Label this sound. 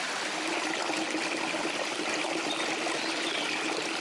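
stream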